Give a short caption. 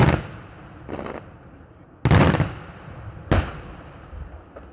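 Aerial firework shells in a daytime display.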